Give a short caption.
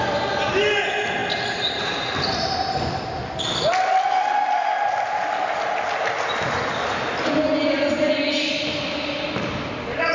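Game sounds in a large sports hall: a basketball bouncing on the wooden floor as it is dribbled, mixed with players' voices calling out across the court.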